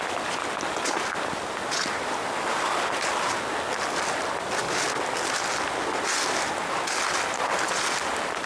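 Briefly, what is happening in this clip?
A person's footsteps, walking at an uneven pace with scattered, irregular steps.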